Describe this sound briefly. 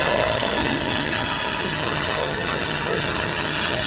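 Steady high-pitched whine of small electric radio-controlled aircraft motors and propellers in flight, several tones held at once.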